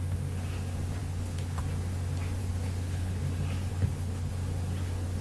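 Steady low hum, with a few faint clicks.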